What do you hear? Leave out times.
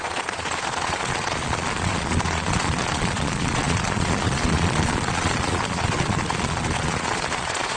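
Steady heavy rain pattering on an umbrella held over the microphone.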